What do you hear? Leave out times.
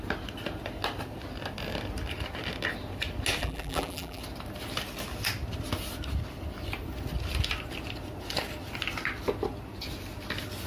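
Paper and thin card handled by hand: a card packet opened and folded paper leaflets pulled out and leafed through, giving scattered rustles, taps and short crackles.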